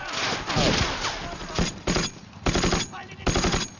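Battle soundtrack of a WWII war drama: rifle and machine-gun fire in several rapid bursts with short gaps between.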